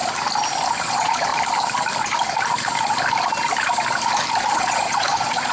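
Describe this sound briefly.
Water trickling steadily from a small clay-pot fountain into a shallow pond.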